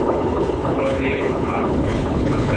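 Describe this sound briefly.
Steady running noise inside a Czech Railways class 814.2 RegioNova diesel railcar under way: a low drone from the engine and the wheels on the rails, with occasional short clicks.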